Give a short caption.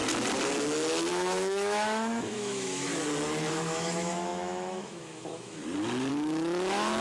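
Lamborghini V10 revved hard over and over.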